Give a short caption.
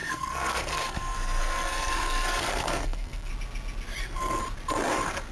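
Small electric RC car running over concrete in short bursts of motor and tyre noise.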